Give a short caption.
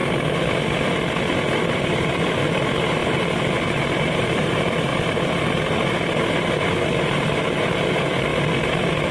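Steady, unbroken roaring hiss, as of a gas burner heating a homemade oxalic-acid vaporizer set in the hive entrance while it sublimates the acid into vapour.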